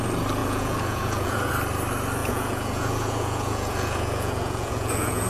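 2008 Yamaha Grizzly 450 ATV's single-cylinder four-stroke engine running steadily at an even pitch, crawling in low range over a rocky trail.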